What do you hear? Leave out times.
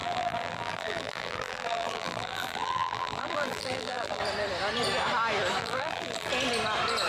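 Basketball bouncing on a hardwood gym floor, mixed with voices of players and spectators, echoing in a large hall.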